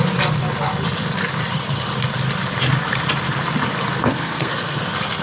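Chicken curry gravy with yogurt bubbling and sizzling in a pan while a wooden spoon stirs it, with scattered small pops and scrapes and one sharper knock of the spoon about four seconds in, over a steady low hum.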